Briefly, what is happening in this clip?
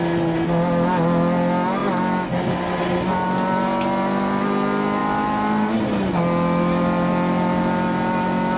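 Peugeot 106 Group A rally car engine at full throttle, heard from inside the cabin, the revs climbing steadily through the gears.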